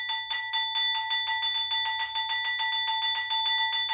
Sound effects > Other
Glass applause 24
applause, cling, clinging, FR-AV2, glass, individual, indoor, NT5, person, Rode, single, solo-crowd, stemware, Tascam, wine-glass, XY